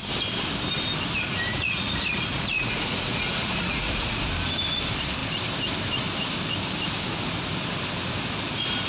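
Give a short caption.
Outdoor ambience.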